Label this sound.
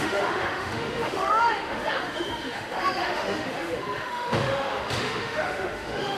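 futsal game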